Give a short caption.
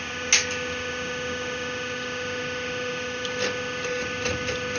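Glazed tile roll forming machine's motors running with a steady electrical hum.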